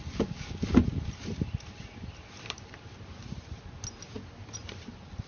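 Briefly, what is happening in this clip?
A small dog being lathered with shampoo in a plastic tub.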